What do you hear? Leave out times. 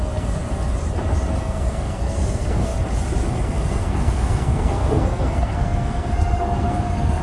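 ÖBB class 4020 electric multiple unit running, heard from inside the passenger car: a steady low rumble of the running gear with a whine that rises slowly in pitch throughout as the train picks up speed.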